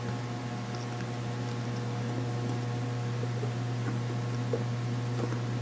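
Steady machine hum with a few faint light ticks from metal tweezers touching the chip on the circuit board.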